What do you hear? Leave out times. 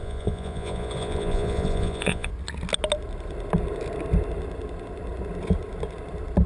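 Muffled underwater sound picked up by a GoPro Hero 2 in its housing just below the surface.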